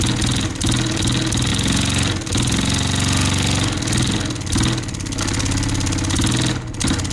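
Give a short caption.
Small home-built wobbler (oscillating-cylinder) engine running on compressed air, a fast, even chuffing with a hiss.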